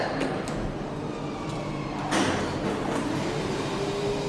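Sharp metal clanks from a crankshaft handling fixture on an engine assembly station, one just after the start and another about two seconds in, over steady factory noise.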